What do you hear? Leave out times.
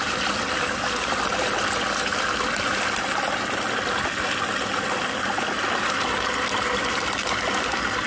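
Steady running, trickling water, with a few brief crackles.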